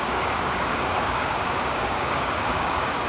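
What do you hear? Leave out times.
Heavy rain falling steadily on the trees and foliage, an even, unbroken hiss.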